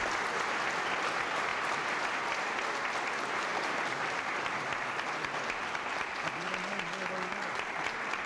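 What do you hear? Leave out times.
Audience applauding: a long, steady round of clapping that breaks out suddenly and holds at one level.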